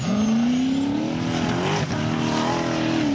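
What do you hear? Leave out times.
Turbocharged LS1 V8 of a Formula Offroad buggy running hard at high revs.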